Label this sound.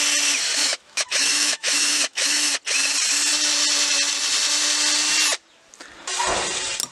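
power tool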